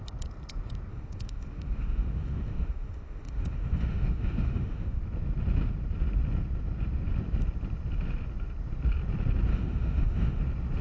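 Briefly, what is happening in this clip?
Strong storm wind buffeting the microphone in uneven gusts, a heavy low rumble.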